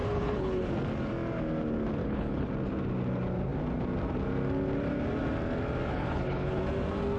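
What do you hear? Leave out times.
Pro Truck stock-car race engine heard from inside the cockpit at racing speed.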